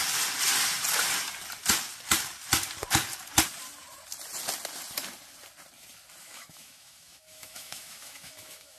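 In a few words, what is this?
impacts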